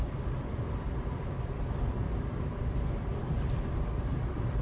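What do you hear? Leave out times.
Road and engine noise inside a moving car's cabin.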